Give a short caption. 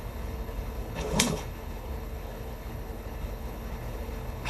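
Steady hum of lab equipment with a faint steady tone, broken by three short clicks or knocks.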